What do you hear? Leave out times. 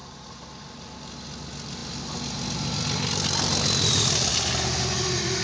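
Diesel locomotive hauling coaches approaching at speed.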